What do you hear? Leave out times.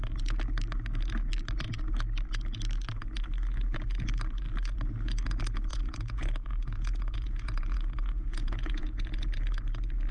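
Mountain bike riding a dirt singletrack, heard from a camera mounted on the rider or bike: a constant low wind rumble on the microphone with frequent rattles and knocks as the bike jolts over the rough trail.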